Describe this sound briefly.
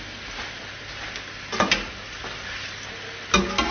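Mushrooms sizzling steadily in a nonstick wok as they are stir-fried dry.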